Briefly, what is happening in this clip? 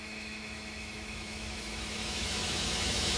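Ambient drone composition for relaxation: a steady low hum and a held tone under a wash of hiss.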